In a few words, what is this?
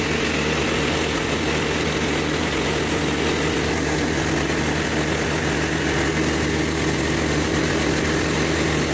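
diesel engine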